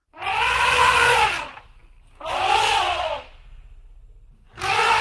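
Elephant trumpeting three times, each call about a second long and rising then falling in pitch, over a low rumble.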